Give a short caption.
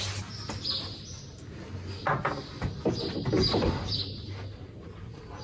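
A wooden shelf board knocking against the timber van racking as it is lifted and fitted: two sharp knocks and a few lighter ones in between, with birds chirping in the background.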